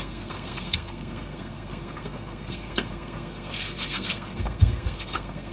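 Hands rubbing and wiping over a plastic cutting board while handling raw fish, with a few light clicks and a scratchy rub about three and a half seconds in, then a soft thud.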